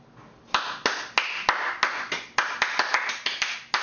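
Hands brushed and patted together in a quick run of soft claps, about three or four a second, starting under a second in: dusting food crumbs off the hands.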